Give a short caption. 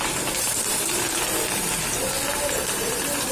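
Cornflour-coated cauliflower pieces dropped into hot oil and deep-frying.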